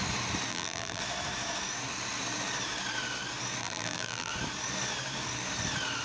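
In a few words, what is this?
food processor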